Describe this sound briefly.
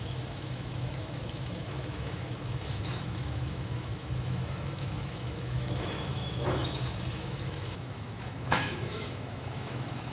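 Food sizzling steadily in hot oil in a pan on the stove.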